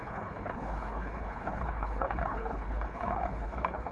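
Outdoor city-square ambience: people talking at a distance over a steady low rumble of street traffic, with a couple of short knocks near the end.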